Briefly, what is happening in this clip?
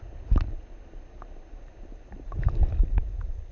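Water sloshing and gurgling around a GoPro camera held in the water, with scattered knocks and rubbing as hands and a fish bump its housing.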